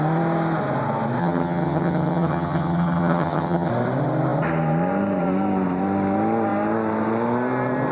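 Folkrace cars' engines running hard on a dirt track, their pitch rising and falling over and over as they accelerate, shift and lift off.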